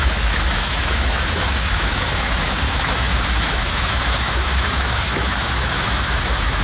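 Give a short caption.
Small rock cascade splashing steadily into a garden pond: an even hiss of falling water, with a low rumble underneath.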